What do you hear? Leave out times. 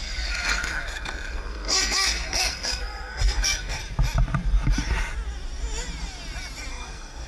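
Radio-controlled off-road cars' motors whining, the pitch sweeping up and down with the throttle.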